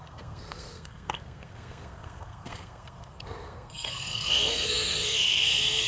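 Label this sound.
quadcopter drone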